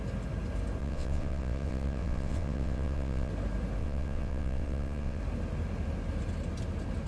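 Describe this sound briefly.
Semi truck's diesel engine and road noise heard inside the cab while driving: a steady, heavy low rumble that swells and eases with the engine's load, with a couple of faint clicks.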